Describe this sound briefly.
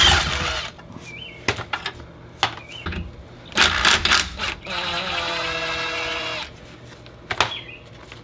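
Cordless impact driver hammering in several short bursts of rapid clatter as it loosens the engine mount nuts and bolts. In one burst it spins freely with a whine that falls in pitch.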